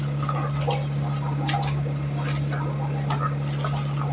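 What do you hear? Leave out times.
Scattered faint clicks and light taps of handling over a steady low hum.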